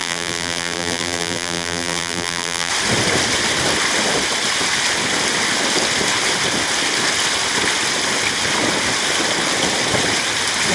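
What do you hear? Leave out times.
Water pouring from a concrete outflow into a canal, a steady, unbroken rush of splashing water.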